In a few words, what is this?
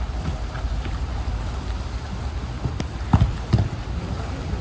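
football kick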